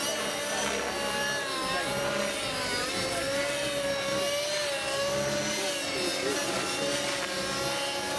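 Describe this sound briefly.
Align T-Rex 600 nitro RC helicopter flying overhead: its two-stroke glow engine and rotor blades run continuously. Their pitch keeps rising and falling with throttle and blade-pitch changes during 3D aerobatics.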